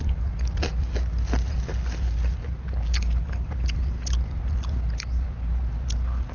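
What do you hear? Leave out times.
Close-miked chewing and biting of food: many sharp, wet mouth clicks at an irregular pace, over a steady low rumble.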